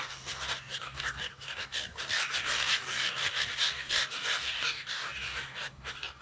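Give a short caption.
A large flock of brown-headed gulls calling, many overlapping calls throughout.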